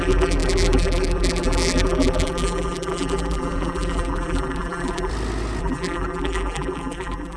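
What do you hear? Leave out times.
Heavy diesel engine of earthmoving machinery running steadily.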